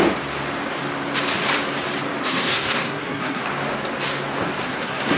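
A sharp tap as a shoebox lid comes off, then tissue paper rustling and crinkling in several bursts as hands pull it back inside the box.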